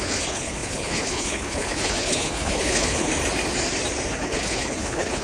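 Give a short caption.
Triple Crown RoadRailer trailers on rail bogies passing at speed: a steady rumble of steel wheels on rail with a regular clickety-clack as the wheelsets cross rail joints.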